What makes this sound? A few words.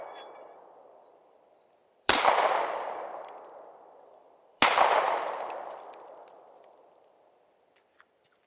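pistol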